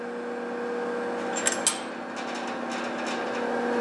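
Sunnen rod cap grinder running with a steady motor hum, a couple of sharp clicks about one and a half seconds in, then the wheel grinding louder as the parting face of a factory GM connecting rod is fed across it, taking about two thousandths off.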